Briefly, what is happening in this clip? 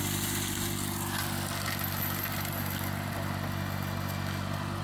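Green Climber LV600 remote-controlled slope mower with its Kohler engine running under load while the mulching head chews through dense brush.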